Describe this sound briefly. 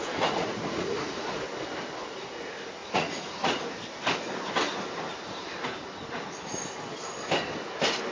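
R42 subway train pulling out: its wheels clack irregularly over the rail joints.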